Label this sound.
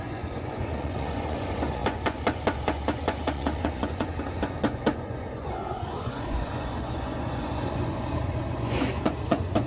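metal tapping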